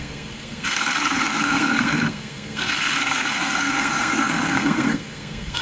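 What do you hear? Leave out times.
A wood lathe with a gouge cutting into the spinning wooden disc, a loud shaving sound that breaks off and starts again about a dozen times as the tool is lifted between passes, with the lathe running underneath.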